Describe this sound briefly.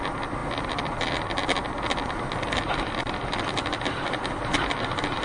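Dashcam recording from inside a moving car.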